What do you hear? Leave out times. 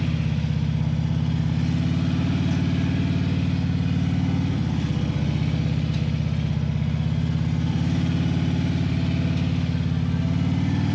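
2015 Harley-Davidson Ultra Limited's Twin Cam 103 V-twin engine running at low revs with a steady pulsing beat, as in slow-speed riding.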